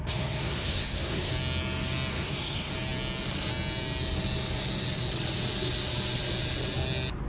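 Electric hair clippers running steadily as they shave the hair short on the back of the scalp to clear the donor area. They switch on just after the start and cut off shortly before the end.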